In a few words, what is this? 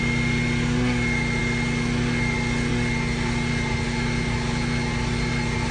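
vacuum cleaner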